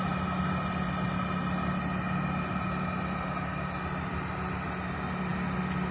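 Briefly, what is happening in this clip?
2002 John Deere 650H LT crawler dozer's diesel engine running steadily, a constant engine note.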